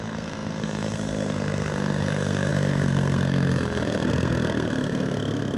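Radio-controlled model stunt plane's engine and propeller running at a steady pitch as the plane rolls along the runway, growing louder to a peak a little past halfway and then fading as it moves off.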